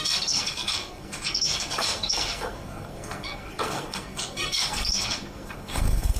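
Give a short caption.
White zebra finches in a cage giving short high chirping calls several times, with small clicks and rustles as they hop about.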